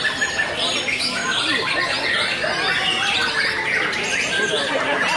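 White-rumped shamas (murai batu) singing together: a dense, unbroken tangle of many overlapping quick whistled phrases.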